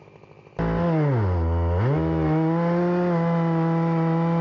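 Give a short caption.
Chainsaw mounted in a winch-pulled chainsaw mill running at full throttle as it rips a cedar log lengthwise into a plank, its pitch dipping briefly under load.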